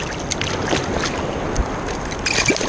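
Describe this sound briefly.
Shallow surf water sloshing and splashing around a wading angler's arm as a ladyfish is let go in the water.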